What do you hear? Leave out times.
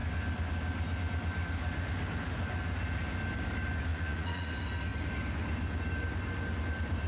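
Autorack freight cars rolling past at steady speed: a continuous low rumble of steel wheels on the rails, with a thin wheel squeal holding on one high pitch.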